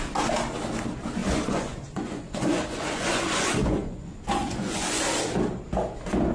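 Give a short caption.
Cardboard packaging being handled: box flaps and cardboard inserts rubbing, scraping and knocking in an irregular series of clicks and rustles.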